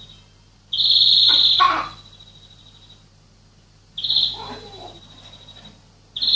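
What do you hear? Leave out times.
European greenfinch (florya) calling.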